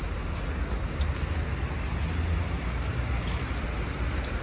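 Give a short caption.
Steady city traffic noise, a low rumble with no single vehicle standing out.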